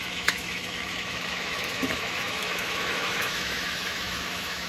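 Butter-and-seasoning sauce sizzling in a stainless steel saucepan as fresh lemon juice goes in and is stirred with a spatula; a sharp knock about half a second in.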